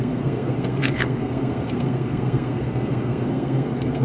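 Steady low hum and hiss of room noise, with a brief high squeak about a second in and a few faint clicks.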